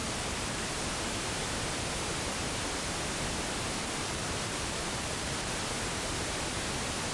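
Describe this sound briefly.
Loud, steady static hiss, strongest in the treble, with no voices or crowd standing out.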